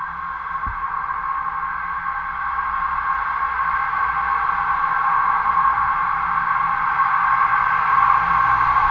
Klaipėda, Lithuania, pasangers's bridge
metallic passanger's bridge over the street. recorded with contact microphones